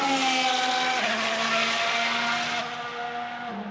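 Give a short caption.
Ferrari F1-75 Formula 1 car's 1.6-litre turbocharged V6 accelerating hard.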